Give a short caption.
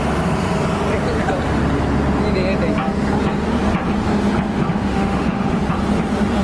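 Hyundai 210 crawler excavator's diesel engine running at a steady speed, an even, constant hum.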